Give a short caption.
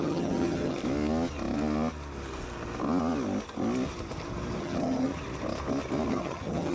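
Dirt bike engine under way.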